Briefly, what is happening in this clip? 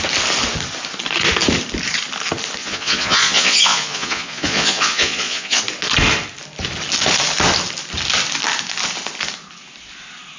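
Clear plastic stretch wrap being handled and pulled off a cardboard box.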